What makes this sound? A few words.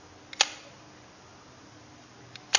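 fishing reel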